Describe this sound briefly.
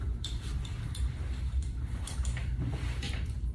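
Grooming shears snipping through a Bedlington Terrier puppy's coat in short, irregular cuts, over a steady low hum.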